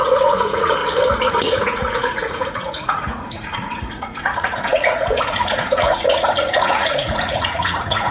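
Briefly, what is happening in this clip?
Coconut water trickling and splashing from a freshly cracked coconut into a measuring cup.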